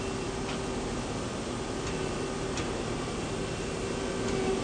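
Lower turret of a Nakamura-Tome WTS-150 CNC turning center traversing on its axis: a steady machine hum with a faint steady tone that stops near the end, and a few faint ticks.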